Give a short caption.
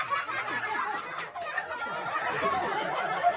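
A group of children laughing together, many voices overlapping at once.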